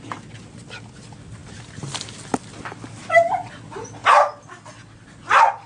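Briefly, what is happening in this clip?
A dog barking.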